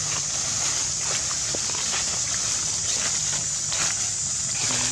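A steady, high-pitched insect drone fills the forest, with scattered light crunches and rustles of dry leaf litter underfoot.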